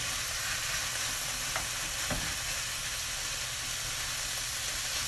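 Thin slices of pork loin and sliced onion sizzling in oil in a nonstick frying pan over medium heat: a steady hiss, with a spatula stirring and separating the meat and knocking faintly on the pan a couple of times.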